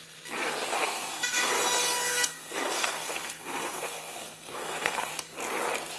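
Small robot car's DC gear motors whirring in short spurts as it drives and turns, with a brief higher whine about one and a half seconds in.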